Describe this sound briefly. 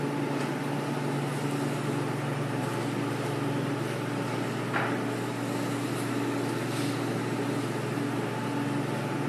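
Steady machinery hum in a room, holding a low pitch and a higher one. A few faint clicks of metal parts being handled on a meat bandsaw are heard.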